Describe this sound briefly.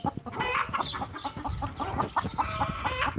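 Chickens clucking repeatedly and irregularly, mixed with frequent short crackles.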